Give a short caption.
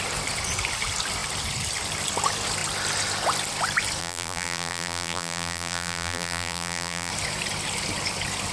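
Water trickling and splashing steadily into a garden fish pond, over a steady low hum.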